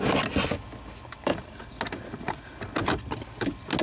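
Sharp plastic clicks and knocks as a 2017 Honda Civic's cabin air filter access door is unclipped and handled by hand, with a denser run of clicks near the end as the cover comes off.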